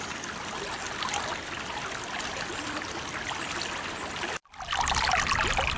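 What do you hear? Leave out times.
Creek water trickling and babbling steadily.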